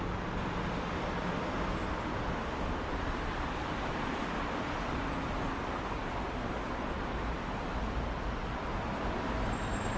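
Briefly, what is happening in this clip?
Steady freeway driving noise of a moving car: tyre and wind roar mixed with surrounding traffic.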